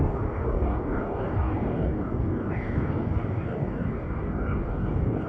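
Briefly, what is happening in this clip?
A flock of birds calling continuously, many short calls overlapping.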